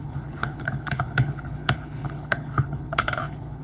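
A spoon stirring a mix of collagen powder, hemp seed oil and warm water in a white ceramic cup, clinking against the cup's sides in a string of light, irregular clicks.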